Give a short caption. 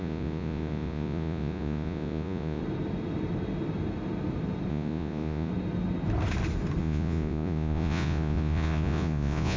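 Cabin noise of an Airbus A320-family jetliner landing, heard from a window seat over the wing.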